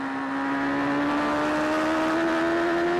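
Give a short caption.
BMW sports bike engine pulling hard at high revs, heard from the onboard camera with wind rush.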